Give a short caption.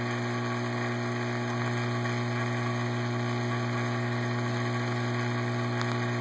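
Reef aquarium pump running, a steady electric hum with a low hiss above it.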